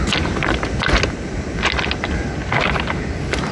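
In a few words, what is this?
footsteps on stones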